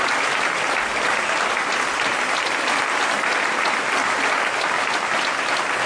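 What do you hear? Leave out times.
Large audience applauding, many hands clapping in a steady, unbroken round.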